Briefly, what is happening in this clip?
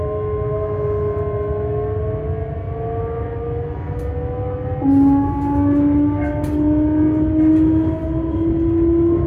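Electric multiple-unit train heard from inside the carriage by the doors, its traction motors whining in several tones that rise steadily in pitch as it accelerates away from a station, over a steady rumble of wheels on rail.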